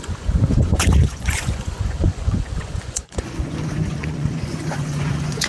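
Irregular knocking and wind buffeting on the microphone as a small rock bass is handled and released. After a sudden cut, a boat motor hums steadily, with a sharp click near the end.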